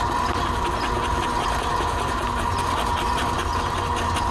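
KitchenAid stand mixer running with its dough hook turning in a bowl of water: a steady motor whine and hum. Over it come faint, rapid ticks and rustling as dry pizza dough mix pours in from a pouch.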